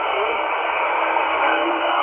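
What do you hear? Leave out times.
XHDATA D-808 portable shortwave receiver's speaker on the 20-meter amateur band in upper sideband: steady static hiss with faint, garbled single-sideband voices of ham operators mixed in.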